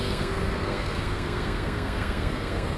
Erling Rd., Xiaogang Dist. - on the Road
Traffic Sound, Traditional Market